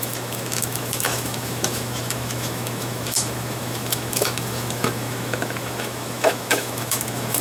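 Cardstock being handled and pressed down by hand: scattered light clicks and taps, the sharpest about three and a half seconds in, over a faint steady hum.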